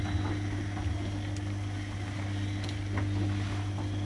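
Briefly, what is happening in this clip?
A steady mechanical hum holding one pitch throughout.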